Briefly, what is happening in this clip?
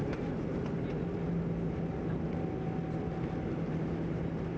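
Steady cabin noise of an Airbus A319 rolling on the ground after landing: the jet engines hum at low power with a few steady tones, over a constant rumble.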